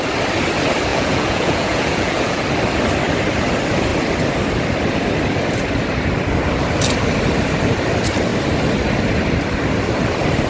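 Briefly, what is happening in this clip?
Steady, loud rushing roar of Niagara Falls, a huge volume of water plunging over the brink into the gorge, continuous and unbroken.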